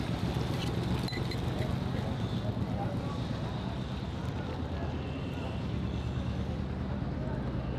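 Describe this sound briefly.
Beaten egg sizzling as it is poured into a hot pan on a gas burner, over a steady hum of street traffic with voices in the background.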